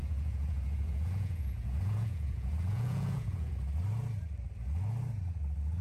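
Holden Torana's engine running at a low idle as it rolls past, then revved in four quick throttle blips, each note rising and falling, starting about a second in.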